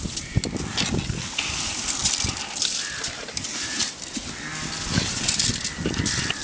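Rice dropped by hand into a large aluminium pot of boiling biryani masala, the liquid bubbling and crackling as the grains go in.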